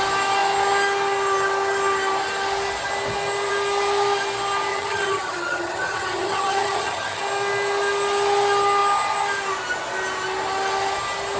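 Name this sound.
router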